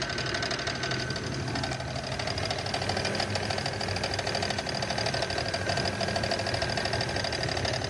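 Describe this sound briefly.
GM 3800 Series II V6 idling with a steady, heavy knocking that is "pretty bad". The owner takes it for rod knock, though he is not sure the knock comes from inside the engine.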